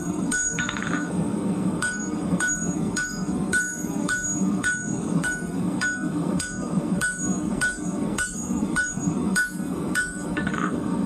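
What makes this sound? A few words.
hammer on anvil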